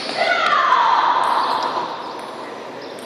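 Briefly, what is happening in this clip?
Table tennis rallies: the ball clicking sharply off the paddles and the table in quick, irregular runs, echoing in a large sports hall.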